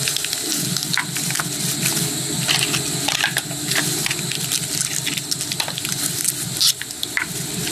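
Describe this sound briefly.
Plastic yogurt cups squeezed and crumpled by hands in thin plastic gloves, with many short crinkles and clicks, over a steady background hiss.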